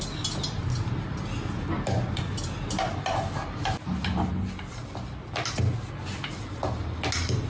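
Samosa dough being flattened by hand and rolled out with a wooden rolling pin on a round wooden board: faint, with scattered light wooden knocks and clicks as the pin and board shift.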